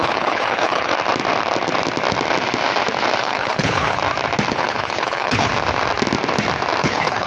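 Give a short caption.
Fireworks display going off continuously: dense crackling and popping throughout, with sharper bangs standing out a few times.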